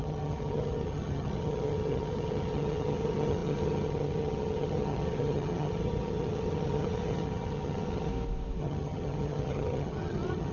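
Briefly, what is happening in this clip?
Mini excavator's diesel engine running, heard inside the closed cab, with a steady humming tone.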